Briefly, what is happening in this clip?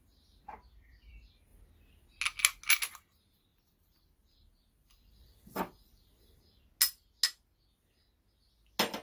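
Metal clutch parts of a two-wheel tractor clinking and clattering as they are handled and fitted together by hand. About a dozen sharp clicks and short rattling runs, with quiet gaps between.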